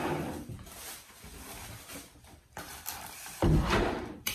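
Foam takeout clamshell container being handled on a table: a rustle at the start, a louder thump about three and a half seconds in as the lid is pushed, and a sharp click just before the end.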